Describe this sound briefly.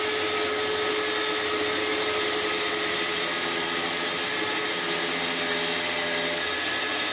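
Plunge-cut track saw running along its guide rail, its blade cutting a series of shallow grooves across the top of a glued-up wooden block: a steady motor whine.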